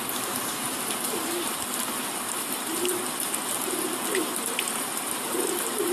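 Pigeons cooing, a series of short wavering coos repeating from about one and a half seconds in over a steady background hiss, all done as a human vocal imitation.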